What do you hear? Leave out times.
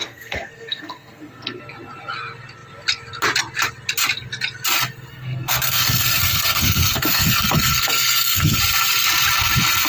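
Electric arc welding on steel rebar.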